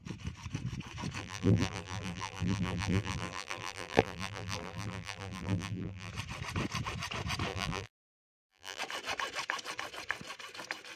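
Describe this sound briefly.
A hand-held hacksaw blade sawing through a white PVC water pipe in quick back-and-forth strokes.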